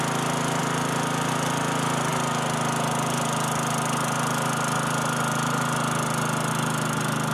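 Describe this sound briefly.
Riding lawn mower's engine running steadily as it tows a loaded trailer by a rope.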